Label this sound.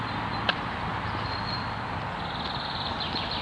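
bird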